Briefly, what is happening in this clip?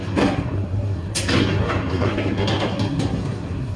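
A person moving about: scattered light knocks and rustles, over a steady low hum.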